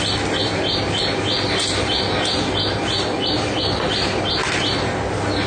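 Indian ringneck parakeet calling in a steady series of short, high chirps, about three a second, which stop about five seconds in. A sharp click sounds near the end of the chirping.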